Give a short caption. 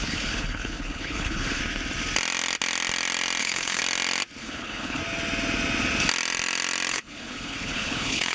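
UH-1Y Venom helicopter cabin noise through the open gunner's door, cut together with GAU-17/A minigun fire in rapid continuous strings.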